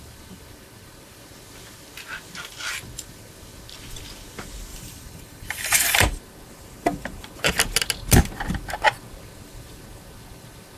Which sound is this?
reading software off of DVD, hard drive noises, light fan noises, mouse clicks
Inserting, reading, launching a program, and ejecting a DVD-R in a USB disc drive (repackaged "hp DVDRAM GU90N" laptop drive) with the occasional rumble of a 2TB 7200RPM internal hard drive (in an enclosure) and mouse clicks. computer fan may be audible in background. Contains seek noises.
recorded on Blue Yeti in omnidirectional mode and denoised in RX 8 (drive whine re-enhanced though as noise removal made it quieter)
Labels added to audio in FL Studio Edison
cd, cd-r, cdr, cd-rom, cdrom, click, computer, denoised, disc, disc-drive, disk, disk-drive, drive, dvdr, fan, hard-drive, hdd, hp, motor, mouse, mouse-click, vibrating, yeti